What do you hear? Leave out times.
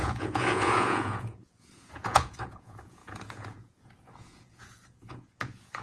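Hard plastic toy playset being handled and unfolded: plastic panels rubbing and scraping against each other and the table in several long stretches, with sharp clicks and snaps in between.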